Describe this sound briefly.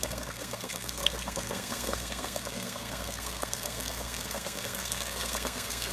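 Cornmeal-breaded catfish fillets deep-frying in hot oil at about 375 °F.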